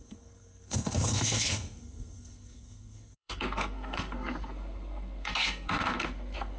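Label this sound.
cat toy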